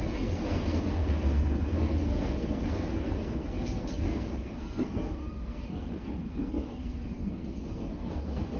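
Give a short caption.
London Underground District line S7 Stock train running between stations, heard from inside the carriage: a steady, heavy low rumble from the wheels and running gear, with scattered clicks of the wheels over rail joints.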